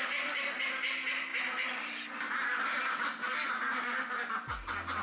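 A flock of domestic ducks quacking together in a loud, continuous chorus.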